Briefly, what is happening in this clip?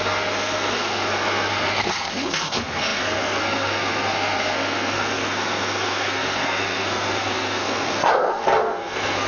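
Vacuum cleaner running steadily with a constant hum, while a Dogue de Bordeaux barks at its hose in four short bouts.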